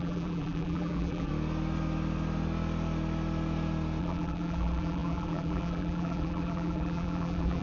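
ATV engine running steadily at an even speed, with little change in pitch.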